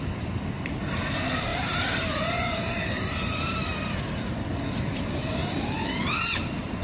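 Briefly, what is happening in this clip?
A GEPRC Mark5 five-inch FPV freestyle quadcopter's brushless motors and propellers whining in flight.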